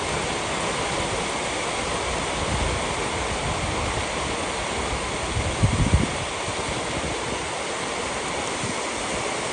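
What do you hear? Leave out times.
Steady rain pouring down in a heavy shower, an even hiss with some low rumble from gusts.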